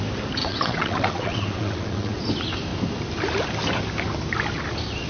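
Canoe being paddled round: the paddle dipping and swishing in the water, with scattered light knocks of the paddle against the canoe.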